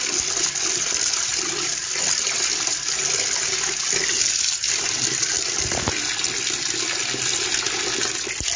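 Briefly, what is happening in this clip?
Tap water pouring in a steady stream into a metal pot of water while fish pieces are rinsed by hand.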